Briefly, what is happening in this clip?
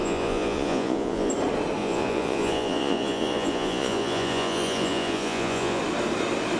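R160 subway train entering an underground station and braking to a stop, with steady wheel-and-rail rumble.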